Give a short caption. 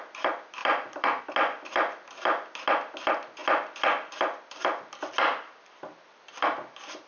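Santoku kitchen knife slicing an onion on a wooden cutting board.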